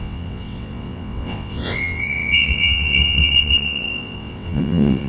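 Baby macaque giving one long, high-pitched whining call about one and a half seconds in, lasting about a second and a half. Weaker low thumps from handling follow.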